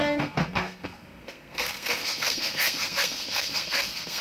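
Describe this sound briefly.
Latex balloons being inflated with a small hand pump and handled, giving rapid rubbing and scraping noise in two stretches.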